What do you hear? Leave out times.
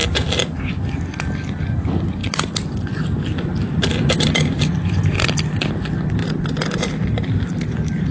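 Young cat crunching dry kibble from a stainless steel bowl: irregular crunches and chewing clicks.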